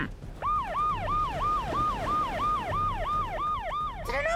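Siren of a rescue boat, a repeating up-and-down wail of about three cycles a second that stops shortly before the end.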